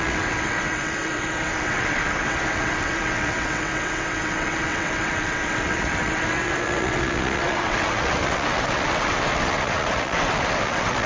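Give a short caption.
Brushless outrunner motor (NTM Prop Drive 35-30A, 1400kv) spinning a 9x6 propeller on a Bixler 2 RC plane, a steady pitched hum over wind rushing past the onboard microphone.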